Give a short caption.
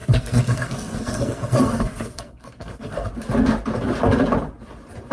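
A cardboard box being opened and the plastic playset pieces inside handled and unpacked: irregular rustling of packaging with scattered light knocks of plastic.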